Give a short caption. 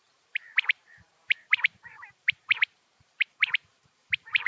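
Quail calling.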